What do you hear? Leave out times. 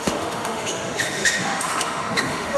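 Table tennis balls clicking off bats and tables in an irregular run of short, sharp hits from several tables in play. Voices and calls of players sound in the background.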